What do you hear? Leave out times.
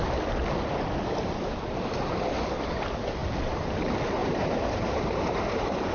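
Small waves washing and splashing over a sandstone rock shelf, a steady surge of surf.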